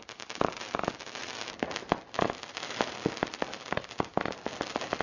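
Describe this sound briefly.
Fireworks going off. A few sharp bangs and a faint thin whistle come first.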